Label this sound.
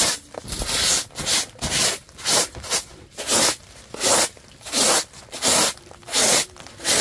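scraping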